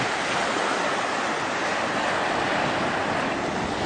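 Ocean surf washing up a sandy beach, a steady rushing wash of small breaking waves, with wind buffeting the microphone.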